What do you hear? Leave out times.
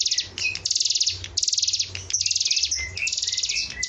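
Caged hill prinia (ciblek gunung) singing.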